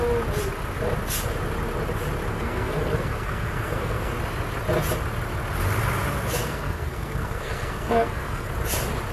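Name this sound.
diesel engine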